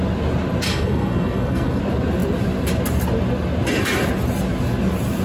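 Bundles of dry spaghetti handled and set into an aluminium tray, giving a few short rustles and knocks, the loudest about three and a half seconds in, over a steady low rumble.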